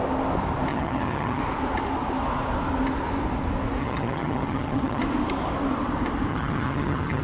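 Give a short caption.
Steady wind rush and rumble on a bike-mounted action camera's microphone while riding along a paved path.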